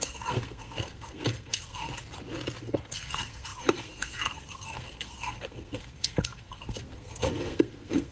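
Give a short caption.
Frozen ice balls dusted with matcha powder being bitten and chewed: a steady run of sharp, irregular crunches and cracks of ice breaking between the teeth.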